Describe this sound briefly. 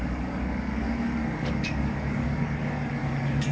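Class 166 diesel multiple unit moving past along the platform, its underfloor diesel engines droning steadily with wheel and rail noise.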